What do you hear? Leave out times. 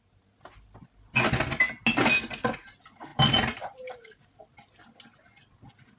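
Dishes being washed by hand in a stainless steel sink: glasses, mugs and plates clink and knock against each other, with louder splashes of water.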